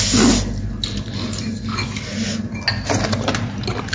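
Spoons and dishes clinking and scraping during a shared meal. A short noisy rush comes about half a second in, followed by scattered light clicks.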